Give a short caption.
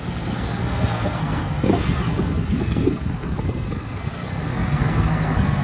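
Mitsubishi Pajero Sport's engine revving up and down several times while the SUV is stuck in soft sand, the driver trying to drive it out.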